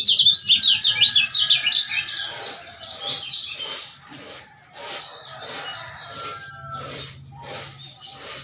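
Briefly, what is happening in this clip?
Lemon-bellied white-eye (kecial kuning) singing.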